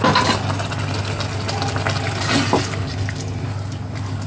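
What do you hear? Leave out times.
Wooden spatula stirring watery curry gravy in a nonstick pan just after hot water has been added, the liquid sloshing softly.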